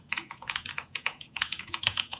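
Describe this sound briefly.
Typing on a GNAP 2.0 40% mechanical keyboard with Gateron Milky Black linear switches lubed with Krytox 205g0, an FR4 plate, foam dampening and TEX ADA keycaps.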